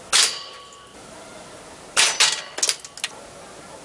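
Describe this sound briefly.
A string of shots from a Gamo Shadow 1000 .22 break-barrel spring-piston air rifle, with pellets striking tin cans.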